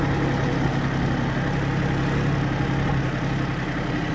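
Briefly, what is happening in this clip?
John Deere 870 compact tractor's three-cylinder diesel engine running steadily under way. Its note shifts a few times.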